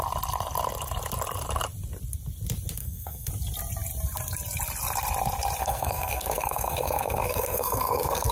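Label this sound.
pouring liquid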